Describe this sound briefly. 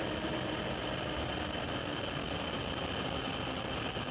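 W7 series Shinkansen train pulling in and braking.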